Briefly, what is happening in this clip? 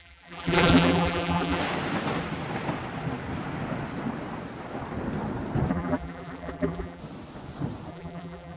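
A thunderclap.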